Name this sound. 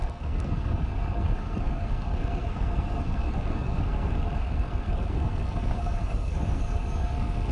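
wind noise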